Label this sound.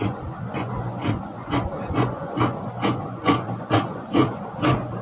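scissors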